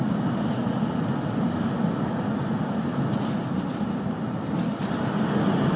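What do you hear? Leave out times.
Running noise of an E5 series Shinkansen heard inside the passenger cabin at speed: a steady low rumble and rush.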